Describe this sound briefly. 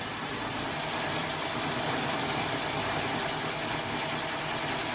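Multi-needle embroidery machine stitching at a steady pace, sewing a bow-shaped applique outline through vinyl.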